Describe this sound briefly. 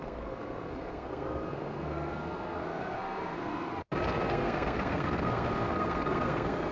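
Vehicle engine and road noise heard from inside a moving vehicle, in three stretches split by brief dropouts.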